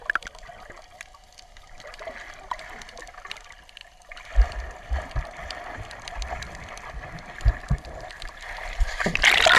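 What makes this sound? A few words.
motorboat, water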